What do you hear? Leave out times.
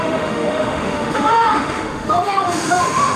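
Dark-ride vehicle running steadily through the show building, a continuous mechanical rumble with a hiss over it, along with indistinct voices.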